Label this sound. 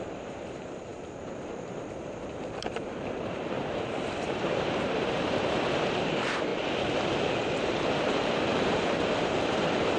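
mountain bike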